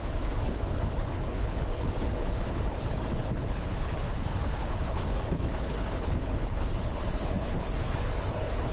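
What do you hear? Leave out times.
Wind buffeting the microphone of a Honda ADV 350 scooter riding along at a steady speed, with its single-cylinder engine droning evenly underneath.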